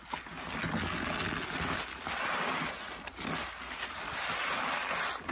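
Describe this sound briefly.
Soapy, paste-loaded sponges squeezed and worked by rubber-gloved hands in a basin of sudsy rinse water.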